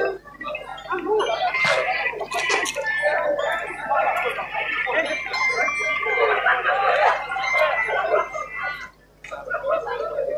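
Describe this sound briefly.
Speech: voices talking almost all the way through.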